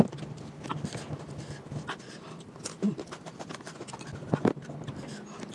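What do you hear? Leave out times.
Mouth sounds of a person eating papaya rujak in spicy chili sambal.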